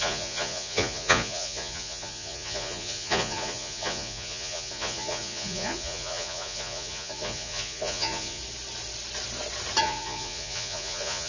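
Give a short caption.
A refrito of onion, butter and garlic paste sizzling in an enamel pot while a wooden spoon stirs it, scraping and knocking against the pot several times.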